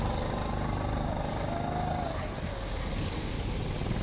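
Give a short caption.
Racing kart engine heard close up from an onboard camera, running continuously at racing speed, its pitch rising and falling again and again as the kart accelerates out of and lifts into corners.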